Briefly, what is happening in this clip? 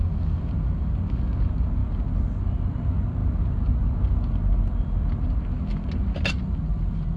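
Steady low rumble of a car driving, heard from inside the cabin.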